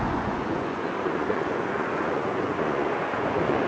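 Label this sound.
jet airliner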